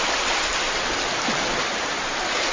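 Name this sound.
rushing noise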